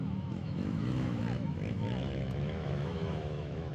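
Motocross dirt bikes running on the track, engine pitch rising and falling, with people talking close by.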